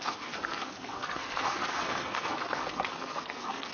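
Bicycle rolling fast over a gravel path strewn with leaves, towed by a running dog: a steady crunching hiss from the tyres with many small clicks and rattles throughout.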